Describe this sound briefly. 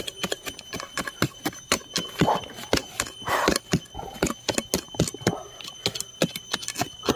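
A knife blade repeatedly stabbed into dry, stony soil to dig a planting hole.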